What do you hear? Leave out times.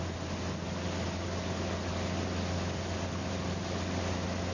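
Motorboat engine running steadily at speed while towing a water skier, a constant drone, with the rush of the wake and wind noise.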